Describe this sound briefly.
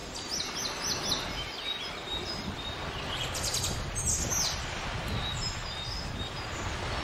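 Small birds chirping in short, high calls over a steady low rush of surf and wind.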